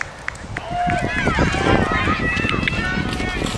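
Several voices shouting over one another across a rugby field during open play, with a few short knocks in the first second.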